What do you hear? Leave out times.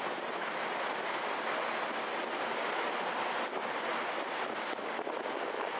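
Steady rush of wind and sea spray aboard the ferry Kuniga under way, with wind buffeting the microphone over a faint low engine hum.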